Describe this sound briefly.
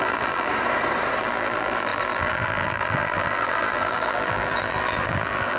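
Police helicopter flying low overhead: a steady drone and whine from its engine and rotors, drifting slowly up and down in pitch.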